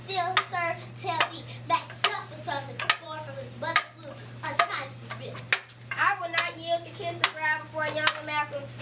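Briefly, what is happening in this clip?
Wooden sticks used as stage swords clacking together again and again in a mock sword fight, with children's voices throughout and a steady low hum.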